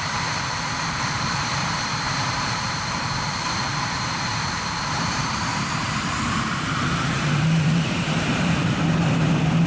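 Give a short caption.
Dassault Mirage 2000's single SNECMA M53 turbofan whining steadily at low taxi power over a rushing exhaust noise.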